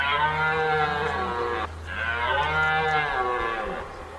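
Red deer stag roaring in the rut: two long calls back to back, the first breaking off about two seconds in, the second trailing down in pitch at its end.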